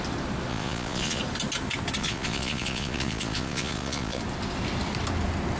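Scattered light clicks and rattles for a few seconds as someone moves about in a car's driver's seat, over a faint steady low hum.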